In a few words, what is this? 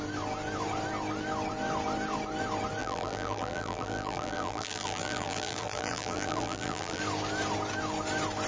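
siren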